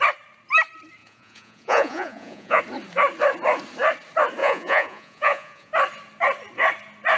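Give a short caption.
Dog barking in fast, repeated runs.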